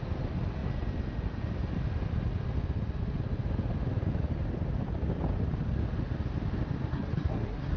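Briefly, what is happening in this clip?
Yamaha Tracer 7 motorcycle under way, mostly a steady rush of wind and road noise over its parallel-twin engine.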